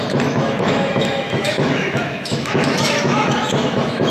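A basketball being dribbled on a wooden court, bouncing repeatedly at a quick, fairly even pace, with arena noise behind.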